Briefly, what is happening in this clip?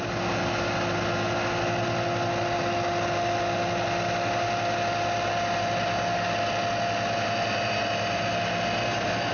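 275 hp Cummins diesel engine of an amphibious manure-lagoon agitation boat running steadily under load.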